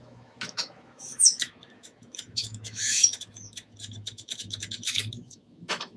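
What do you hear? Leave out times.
Lug nuts on a Honda Pilot's front wheel being broken loose with a long breaker bar and socket and taken off: scattered metal clicks, clinks and short scrapes.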